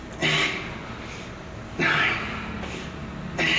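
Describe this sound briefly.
A person breathing out sharply with each repetition of a weight exercise.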